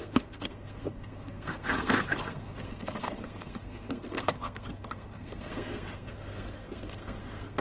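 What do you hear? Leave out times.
Gloved hands fitting a rubber drive belt around the engine pulleys: irregular light clicks, scrapes and rustles of the belt and gloves against engine parts, over a steady low hum.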